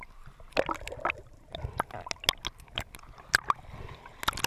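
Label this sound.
water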